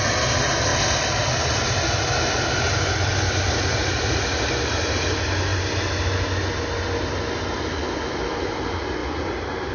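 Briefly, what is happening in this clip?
Twin-engine widebody cargo jet landing and rolling out along the runway.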